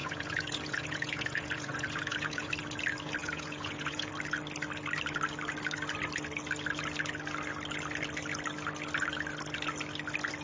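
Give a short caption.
Aquarium water trickling and bubbling steadily, with a steady low hum underneath.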